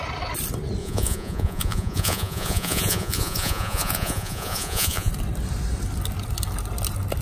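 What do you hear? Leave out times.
Cross-RC UC6 6x6 RC scale truck crawling, its electric motor and geared drivetrain giving a steady whine over a low rumble.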